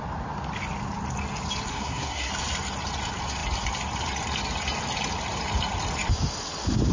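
Water from a garden hose running into a glass vase, filling it, from about half a second in until shortly before the end. A short low rumble follows near the end.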